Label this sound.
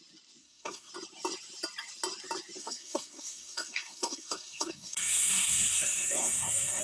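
wok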